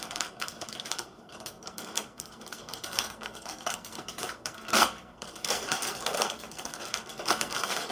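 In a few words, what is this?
packaging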